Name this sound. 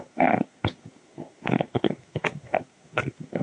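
fly-tying thread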